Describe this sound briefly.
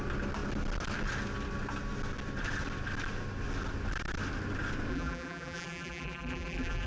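Mercedes-Benz Citaro city bus standing with its rear-mounted engine idling.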